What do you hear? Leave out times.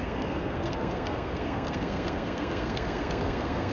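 Steady outdoor traffic noise.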